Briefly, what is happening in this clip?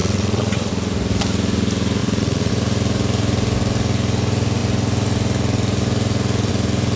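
A small engine running at a steady speed, with an even hum throughout.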